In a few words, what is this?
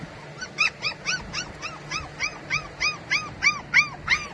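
puppy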